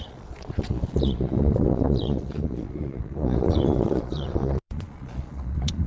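Footsteps on gravel and handling noise on a phone microphone, with a bird giving short downward chirps about once a second. The sound drops out for an instant near the end.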